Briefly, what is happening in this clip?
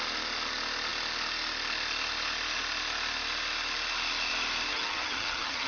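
DeWalt 18V cordless reciprocating saw, fitted with a new blade, sawing through 6 mm mild steel plate clamped in a vise.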